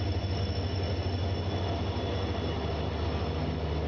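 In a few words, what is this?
diesel locomotive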